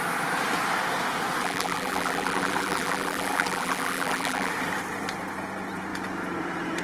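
A pack of road racing bicycles passing close by: a steady rush of tyres and spinning wheels with a few light clicks. From about four and a half seconds in, a low steady hum joins.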